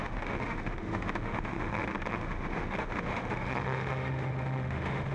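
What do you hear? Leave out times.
Racing powerboat's engine running at steady high speed, with water rushing and churning in the wake.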